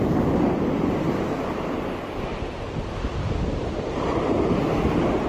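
Ocean surf washing on a beach, a steady rushing that swells and eases, with wind buffeting the microphone.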